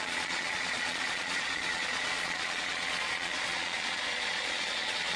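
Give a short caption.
Band sawmill running, its blade cutting lengthwise through a teak log with a steady, even noise.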